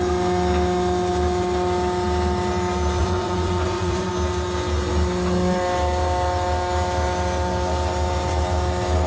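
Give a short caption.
CNC router spindle running with a 3 mm endmill taking a finishing pass in 304 stainless steel under flood coolant: a steady hum made of several held tones.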